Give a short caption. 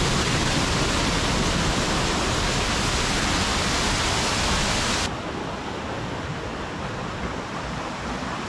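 Steady rush of a rocky jungle stream flowing over stones in small rapids.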